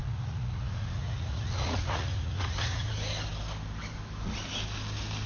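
FTX Carnage RC monster truck with a brushless motor and a metal spur gear, driving over leaf-covered grass. Its motor and gears whine in short bursts that rise and fall in pitch with the throttle, mostly between about one and a half and three and a half seconds in.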